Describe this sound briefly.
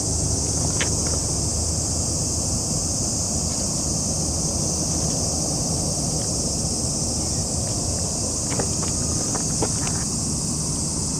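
Steady high-pitched chorus of insects, with a few faint short chirps and ticks over it.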